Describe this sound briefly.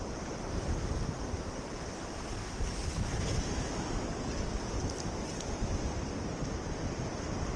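Wind buffeting the microphone in irregular gusts over the wash of shallow surf.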